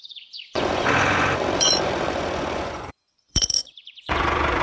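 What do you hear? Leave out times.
Toy tractor's small electric motor running with a steady hum in three stretches, stopping and starting.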